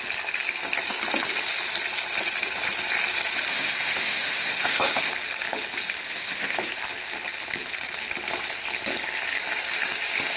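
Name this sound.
frying oil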